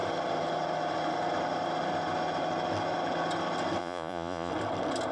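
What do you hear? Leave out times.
Opel Astra OPC rally car's engine running hard under load, heard from inside the stripped cabin, with gear and road noise.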